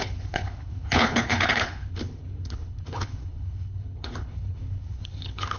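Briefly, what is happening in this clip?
Slime being squeezed out of plastic tubs into a stainless steel bowl.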